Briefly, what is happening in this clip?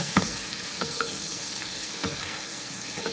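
Pieces of brown trout sizzling in butter in a frying pan: a steady hiss, with a metal utensil knocking against the pan now and then.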